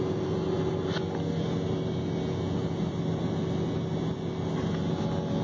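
Steady cabin drone of a jet airliner in cruise-climb flight: engine and airflow noise with a constant low hum running through it.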